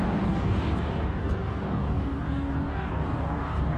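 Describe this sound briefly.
Wind rumbling and buffeting on the microphone at the open seashore.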